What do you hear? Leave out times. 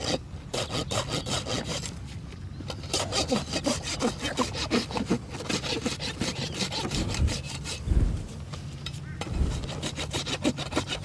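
Steel hoof rasp filing the hoof wall of a Belgian draft horse's standing foot in rapid back-and-forth scraping strokes.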